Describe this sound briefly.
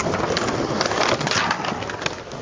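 Skateboard wheels rolling and carving around a bowl.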